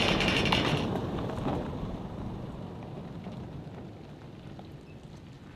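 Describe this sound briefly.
Pickup truck approaching and driving past close by.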